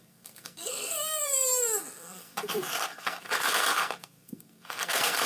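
A boy's disgusted vocal reaction to an earthworm-flavoured jelly bean: a long whine falling in pitch, then a short rough burst and, near the end, a run of rapid rough sputtering noises.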